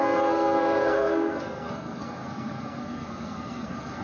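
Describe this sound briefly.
CSX diesel locomotive's air horn sounding a series of long and short blasts as a freight train approaches.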